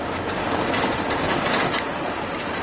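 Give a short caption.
Steady travel noise inside a moving vehicle.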